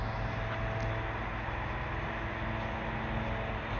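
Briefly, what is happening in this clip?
Aerial platform fire truck's engine running steadily while the raised boom and platform are moved, a constant low drone with a hum underneath.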